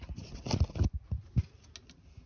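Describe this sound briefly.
Irregular clicks, taps and rustling from the recording device being handled and carried past things.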